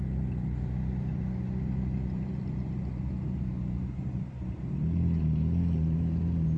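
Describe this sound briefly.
Sports car engines running at low speed as cars, among them an Alfa Romeo 4C Spider and a Ferrari 360 Modena, pull slowly through a junction one after another.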